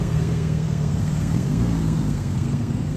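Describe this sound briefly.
A slow procession of motorcycles and cars passing close by, their engines making a steady low rumble.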